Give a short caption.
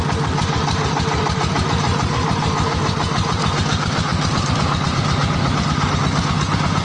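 Single-cylinder diesel engine of a steering-wheel-converted two-wheel 'công nông' tractor, running steadily with a rapid, even chug.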